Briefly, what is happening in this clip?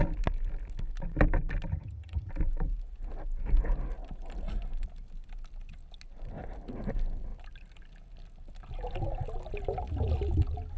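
Muffled underwater sound heard through a camera's waterproof housing.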